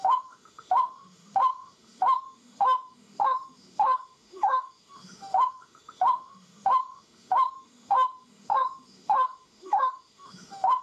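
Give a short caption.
Barred rail (tikling) calling.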